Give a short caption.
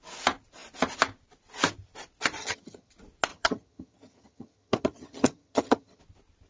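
Quick pencil strokes scratching on wood.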